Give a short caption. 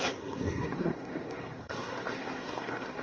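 Tangra fish curry gravy boiling in a pan, a steady low bubbling. A few short clicks are scattered through it.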